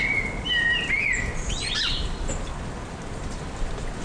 Bridport, Dorset, UK - Dawn Chorus 2
Later that morning - both recordings made for International Dawn Chorus Day